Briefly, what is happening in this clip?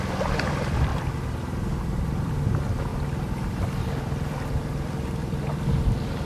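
A boat engine idling with a steady low hum, with wind on the microphone and a couple of faint knocks.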